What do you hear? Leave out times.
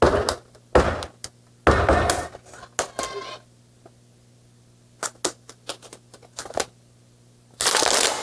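A step team stepping on a wooden stage.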